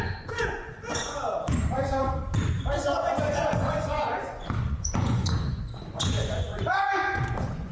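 Basketball dribbled on a hardwood gym court, with players shouting to each other. The sound echoes around a large hall.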